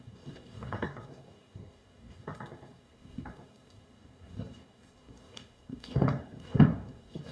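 Metal spoon stirring thick cornstarch-and-water slime in a glass bowl, scraping and knocking against the glass in irregular strokes that grow louder and quicker from about six seconds in.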